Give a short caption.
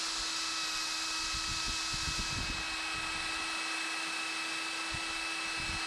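Corded electric drill boring into a metal workpiece clamped in a vise.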